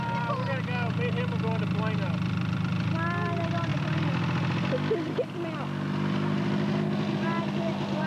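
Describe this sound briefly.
Utility ATV engine running steadily.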